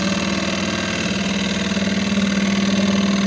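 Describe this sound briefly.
Wood lathe running with a steady hum while a turning gouge cuts into the inside of a spinning hawthorn bowl blank, a rough scraping hiss of wood being shaved off during roughing out. The cut lets up briefly a few times.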